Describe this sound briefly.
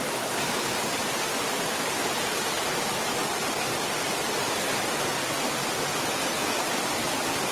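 Water pouring steadily from several spouts of a large stone fountain, a constant even rush.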